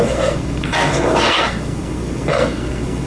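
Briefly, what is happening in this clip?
Kitchen clatter from cooking: a string of short knocks, clinks and rustles from a pan, utensils and packaging, as dry food is tipped from a box into the pan.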